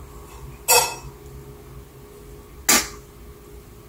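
Two light clinks about two seconds apart, the first with a short ring: a measuring spoon tapping against a seasoning container while seasoning is spooned onto raw chicken wings.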